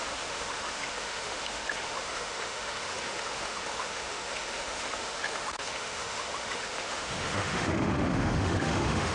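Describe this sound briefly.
Steady rain falling, with scattered drop ticks.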